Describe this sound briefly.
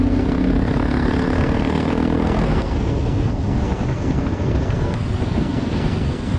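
Motorcycle being ridden along a road, its engine running under a dense, steady rush of noise.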